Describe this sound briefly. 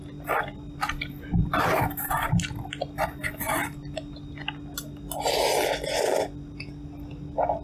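Close-miked eating of Korean cup noodles.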